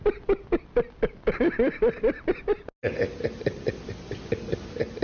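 A man laughing hard in quick, repeated 'ha-ha' pulses, about five or six a second. About two and a half seconds in it cuts suddenly to another man laughing the same way over a slight hiss.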